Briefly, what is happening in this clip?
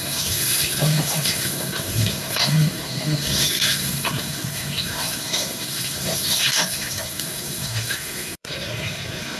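Sliced carrots and capsicum sizzling in oil in a nonstick wok while being stir-fried, a steady hiss with a few sharp clicks of the spatula against the pan.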